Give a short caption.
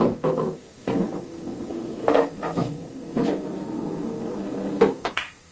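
Pool cue striking the cue ball and pool balls clacking together.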